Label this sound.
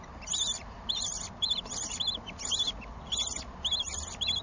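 budgerigar chick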